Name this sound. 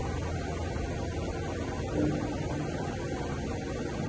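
click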